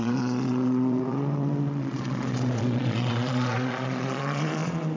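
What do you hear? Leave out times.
Racing touring car engines accelerating hard past the track: the engine note climbs with the revs and drops at each gear change, over a run of short clips that cut from car to car.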